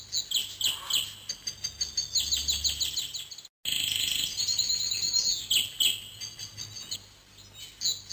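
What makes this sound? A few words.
birdsong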